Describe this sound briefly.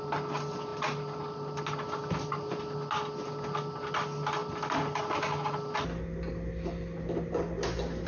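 Plastic snap-clips of a TV's LED backlight diffuser frame clicking loose one after another as the frame is pried off the screen: irregular sharp clicks and snaps, a few louder ones, over a faint steady hum.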